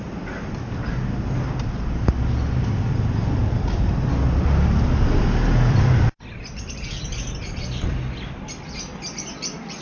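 Low rumble of a vehicle in street traffic, growing louder over about six seconds. It cuts off abruptly and gives way to many small caged birds chirping.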